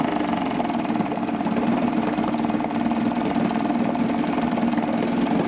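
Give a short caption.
Suzuki DF 2.5 single-cylinder four-stroke outboard motor running steadily, its leg in a bucket of water. Its carburettor has just been re-jetted with a larger #66 main jet and #34 pilot jet.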